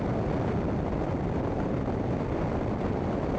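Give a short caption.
Steady, loud rush of wind and engine noise from a Grumman single-engine light plane climbing out just after takeoff, heard through a camera mounted outside under the wing.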